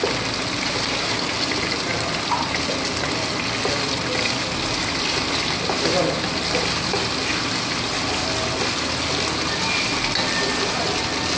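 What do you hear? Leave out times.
Chicken pieces frying in their own fat in a non-stick pan, a steady sizzle, browning as they are stirred with a wooden spatula that scrapes and taps against the pan.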